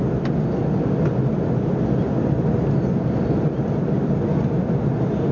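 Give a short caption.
Jet airliner cabin noise in cruise flight: a steady, even, low rush of airflow and engines.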